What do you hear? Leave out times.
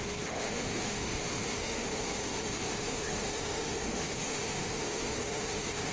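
Steady drone and hum of forging-shop machinery.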